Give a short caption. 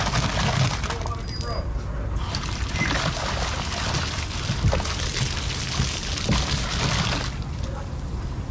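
Garden hose spraying water in three spells.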